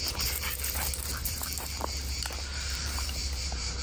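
Boston terrier running across gravel, with light scattered crunches and knocks over a steady low rumble.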